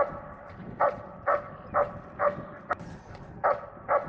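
A dog barking repeatedly, about two barks a second, with a pause of about a second partway through.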